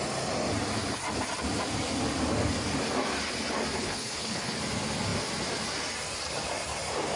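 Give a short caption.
High-pressure water jet from a pressure washer spraying onto a truck's painted metal cab and fuel tank: a steady, loud hiss of spray, with a low steady hum underneath.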